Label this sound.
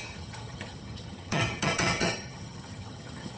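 pots and utensils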